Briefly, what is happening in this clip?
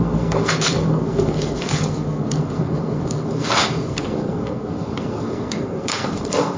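Irregular small metallic clicks and taps of a hand tool and bolts being fitted and snugged up on a motorcycle's front fender mount.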